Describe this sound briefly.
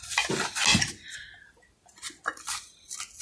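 Kitchen knife chopping an onion.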